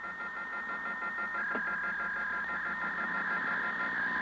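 Radio static hiss with several steady high tones and a fast, even flutter, with one click about one and a half seconds in; it cuts off abruptly near the end.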